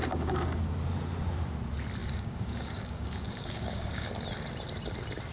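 Water pouring from a plastic bucket into a small hole dug in lawn soil, filling it for a drain test; the pour starts about two seconds in. A few knocks from the bucket being handled come just before it.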